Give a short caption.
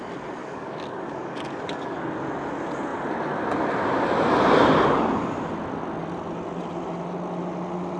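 Steady wind and road noise from a moving bicycle, with a vehicle passing.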